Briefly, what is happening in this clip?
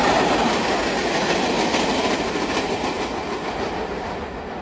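New York City subway train running past on the tracks, a steady rumble of wheels on rail.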